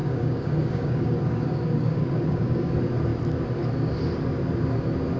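Elevator cab in motion: a steady low rumble and hum.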